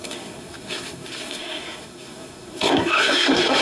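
A serving spoon scraping and knocking against a metal frying pan as cooked rice is spread over the top, starting about three seconds in after a near-quiet stretch.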